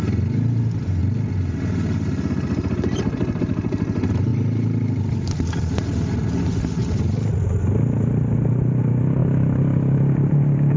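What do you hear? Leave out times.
Kymco Maxxer 300 ATV's single-cylinder engine running under way.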